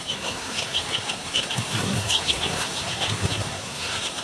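Chicks cheeping: short, high, falling peeps, several a second, in irregular runs.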